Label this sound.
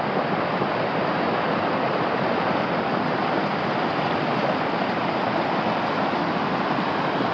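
flood water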